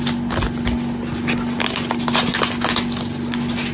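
Paper envelope being handled and its flap worked open by hand: soft scattered crinkles and rustles, thickest around the middle. A faint steady hum runs underneath.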